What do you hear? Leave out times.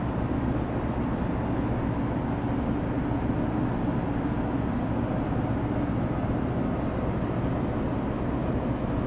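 Steady low drone of a ferry's engines and machinery, without change in level.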